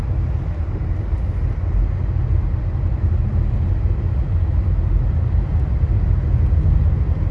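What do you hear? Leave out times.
Steady low rumble of a car driving on a snow-covered road, heard from inside the cabin: engine and tyre noise.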